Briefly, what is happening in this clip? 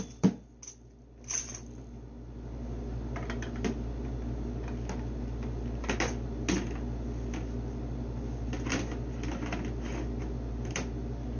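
Toy drums struck with a single drumstick by a toddler.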